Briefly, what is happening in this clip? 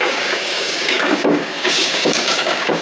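Books being pulled out, shifted and pushed back along a bookshelf: a run of irregular knocks, scrapes and rustles as the volumes slide and bump against each other and the shelf.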